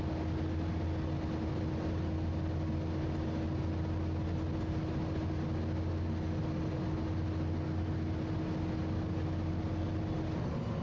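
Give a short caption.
A Volvo B7TL double-decker bus driving along, heard from inside the lower saloon. The diesel engine hums under a steady whine from its engine cooling fan.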